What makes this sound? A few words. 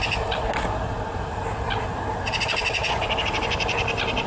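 animal calls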